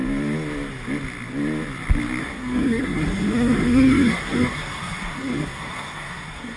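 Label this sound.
motorcycle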